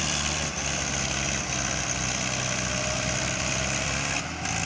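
Diesel engines of two farm tractors, an L&T New Holland and a Mahindra Arjun, running hard under load as they pull against each other on a chain in a tug-of-war. The engine note is loud and steady, with a short dip about four and a half seconds in.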